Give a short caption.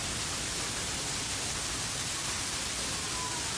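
Niagara's Horseshoe Falls pouring down just outside the tunnel portal behind the falls: a loud, steady roar of falling water and spray.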